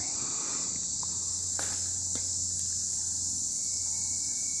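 Steady high-pitched chorus of summer insects, with a couple of faint clicks about two seconds in.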